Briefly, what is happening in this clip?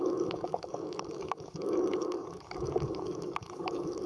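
Muffled water sound picked up by a camera held underwater while snorkelling over a reef.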